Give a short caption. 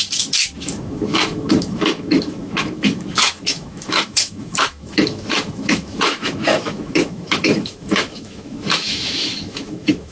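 Close-miked chewing of shrimp.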